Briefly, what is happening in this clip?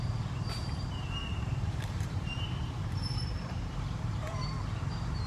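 Outdoor ambience: a steady low rumble with scattered short, high chirps and a few faint ticks.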